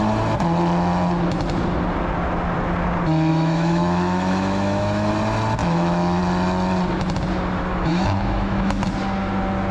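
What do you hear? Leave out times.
Audi S3 8Y's turbocharged 2.0-litre four-cylinder accelerating hard through a catless downpipe and a stock muffler with no resonator. The exhaust note climbs in pitch and drops back again and again as it runs up through the gears.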